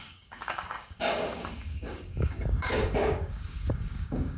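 Steel spoon clinking and scraping against a stainless-steel pot while scooping steamed rice noodles, a series of separate knocks with the loudest clatter a little over two and a half seconds in.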